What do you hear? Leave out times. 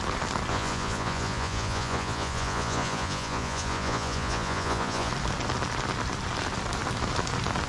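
Steady rain falling on a wet paved road and on an umbrella held overhead: an even, unbroken hiss of many fine drops.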